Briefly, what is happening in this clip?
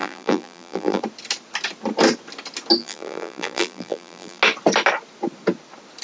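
Irregular light clicks, clinks and knocks of an interior door being hung on its metal hinges in the frame.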